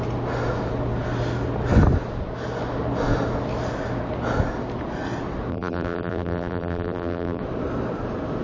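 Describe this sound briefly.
Wind rushing on the camera microphone over a steady low hum.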